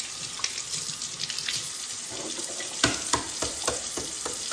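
Kitchen tap running in a steady stream into a sink while a boiled egg is peeled under it. In the second half comes a quick run of sharp clicks and knocks, about five a second.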